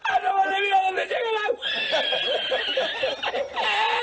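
A man laughing hard in long, high-pitched, drawn-out squeals of laughter, with a short break just after the start and a long held high note from about halfway through.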